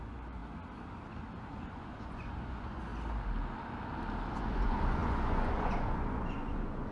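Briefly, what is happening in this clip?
A car driving along the street and passing close by.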